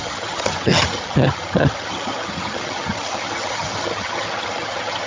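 Shallow stream water running steadily, with four short, sharp sounds close together between about one and two seconds in.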